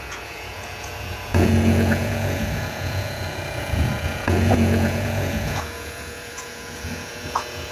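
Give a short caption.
Small battery motor of a toy motorboat running with a faint, steady hum.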